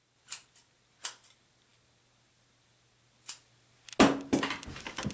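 Scissors snipping shut three times, each a short sharp snip with silence between. About four seconds in comes a louder stretch of rustling and knocking.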